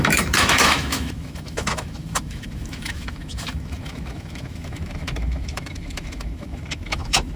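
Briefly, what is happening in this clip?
Handling clatter of kayak stern hardware.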